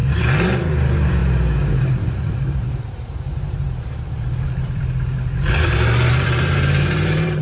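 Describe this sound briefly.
Hummer H2's V8 exhaust through a custom dual-mode muffler, revved repeatedly. It starts in quiet mode with the vacuum valve closed.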